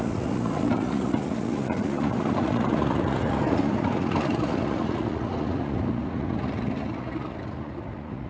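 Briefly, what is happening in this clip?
A train of passenger coaches rolling past at close range: a heavy rumble with repeated sharp clicks of wheels over rail joints.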